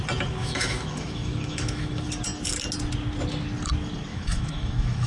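Light, irregular clicks and taps of hands handling a black metal fender-eliminator plate bracket and its small fittings.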